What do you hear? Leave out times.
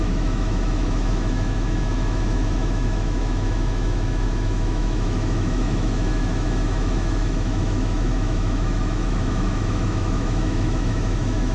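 Helicopter cabin noise in steady flight.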